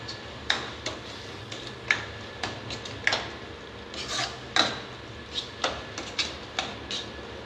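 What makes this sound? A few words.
spoon stirring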